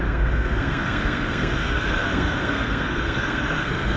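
Wind rushing over an action camera's microphone in paragliding flight: a steady airflow hiss with low gusty rumbles on the microphone.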